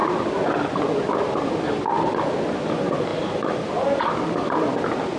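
Pickleball rally: paddles popping against a plastic ball in an irregular run of sharp hits, about one every half second to second.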